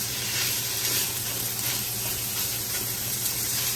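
Minced pork and garlic sizzling in oil in a frying pan as the pork cooks through: a steady, even hiss.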